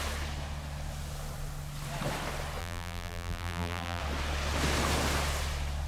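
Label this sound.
ocean waves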